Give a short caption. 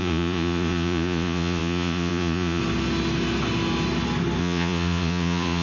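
Excavator diesel engine running steadily under load, with hydraulic whine, heard from inside the cab while digging.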